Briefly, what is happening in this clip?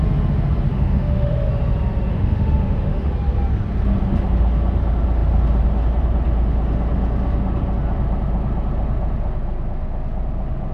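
MAN NL313 city bus's diesel engine running steadily.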